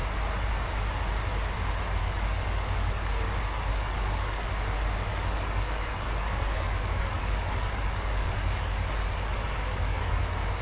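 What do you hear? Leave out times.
Steam locomotive standing at the platform: a steady hiss with a low rumble underneath.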